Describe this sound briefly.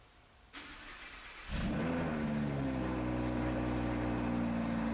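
Two sharp knocks.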